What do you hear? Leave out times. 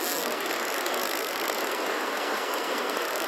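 Fast river water running over rocks in rapids, a steady, even wash.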